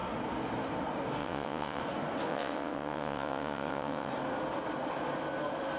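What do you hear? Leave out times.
Izuhakone Railway 5000 series electric train running at speed, heard inside motor car MoHa 5014: a steady rumble of wheels on the rails and running gear under the floor, with a faint steady whine and a few light clicks.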